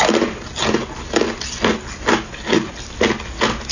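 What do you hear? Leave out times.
Biting and chewing a block of frozen crushed ice.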